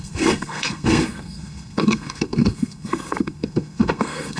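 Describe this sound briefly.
Hands handling a small electric motor during reassembly.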